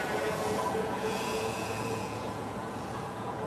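Steady street-traffic noise from a large vehicle: a continuous rumble with a steady whine of several tones, easing off slightly near the end.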